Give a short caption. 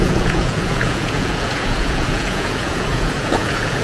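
Shallow water running along a road surface: a steady rushing wash, with a few faint, irregular ticks.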